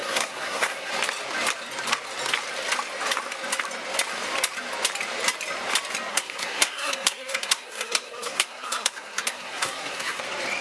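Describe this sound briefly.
Pots and pans being banged by many people in a marching crowd.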